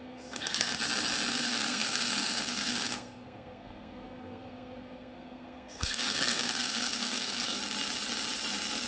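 MIG welding arc on the steel pipes of an exhaust X-pipe, crackling and hissing steadily in two runs: one starting about half a second in and lasting close to three seconds, another starting about six seconds in and lasting about three and a half seconds. A steady low shop hum fills the gaps between the runs.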